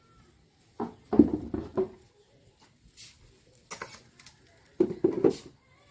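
Dry grass stalks of a hand-made broom rustling and clicking in several short bursts as the bundle is handled and bound at its gathered end.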